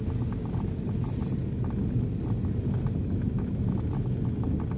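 Vehicle driving slowly: the steady low rumble of its engine and tyres on the road, with a faint steady hum.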